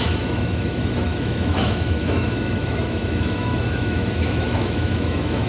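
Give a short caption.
Steady low rumble of shop machinery noise, with a few scattered sharp clicks as a metal ice cream scoop digs into and knocks against steel pans in a display freezer.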